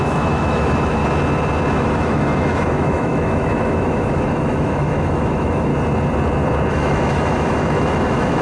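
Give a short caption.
Steady jet drone and air rush inside the cabin of an Airbus A319 in flight, seated over the wing beside a jet engine.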